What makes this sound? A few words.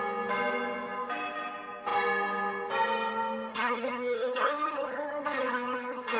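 church bell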